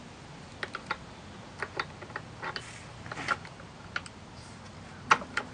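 Scattered light metallic clicks and clinks of a wrench and hand tools working on an old Briggs & Stratton engine, irregular, with the loudest pair of clicks about five seconds in.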